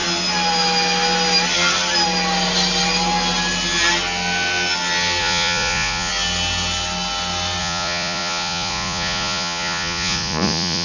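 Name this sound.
table saw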